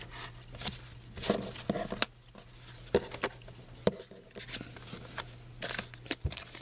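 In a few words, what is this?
card pack wrapper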